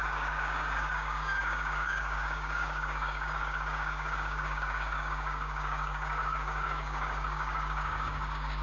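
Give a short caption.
Model train locomotive running on its track.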